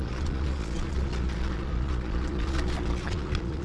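Steady low mechanical hum of supermarket chiller and ventilation plant, with a few light clicks of plastic packaging being handled, the sharpest about three and a half seconds in.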